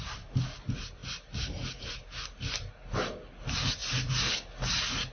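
Decorating brush stroking wet gesso onto the side edge of a stretched canvas, a dry scratchy rubbing: quick short strokes, then longer sweeps in the second half.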